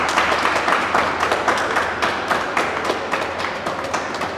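A small group of people applauding, many separate hand claps close together, tailing off a little toward the end.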